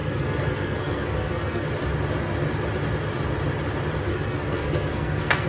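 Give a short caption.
A steady mechanical hum, like a running household machine.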